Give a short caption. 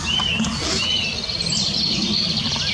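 Songbirds singing and calling all around.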